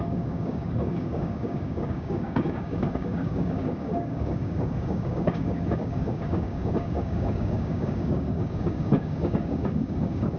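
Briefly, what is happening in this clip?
Coaches of a steam-hauled passenger train running along the track, wheels clicking over rail joints in a steady rolling din, heard close up from an open carriage window.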